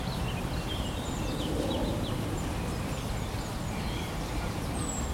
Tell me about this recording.
On the Broad Walk in Regent's Park, London. Birds, runners, planes above, a fountain in the distance.